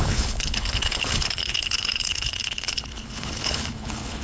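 Spinning reel cranked fast with a rapid clicking whir while a hooked speckled trout is brought in, stopping about three seconds in.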